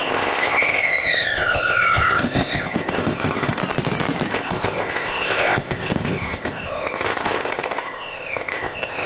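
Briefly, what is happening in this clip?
Fireworks display going off: a dense run of bangs and crackling, with short falling whistles repeating over it.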